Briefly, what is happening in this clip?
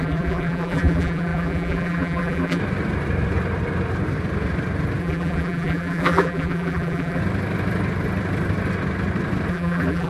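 Belarus tractor's diesel engine idling steadily, with a few short sharp clicks or knocks over it.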